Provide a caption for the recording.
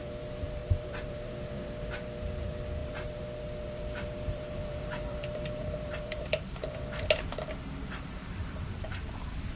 clock ticking electirc buzz
ambient, buzz, field, recording, ticking